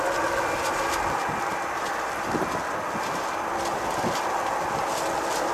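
Airbus A319-111's CFM56 turbofan engines at takeoff thrust as the airliner climbs away: steady jet noise with a hum of several tones. A couple of soft thumps about two and a half and four and a half seconds in.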